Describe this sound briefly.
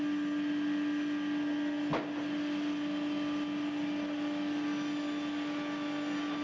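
FBST-220 milling-and-sawing line running: electric-motor-driven cutters and sawdust extraction fans giving a loud, steady machine hum.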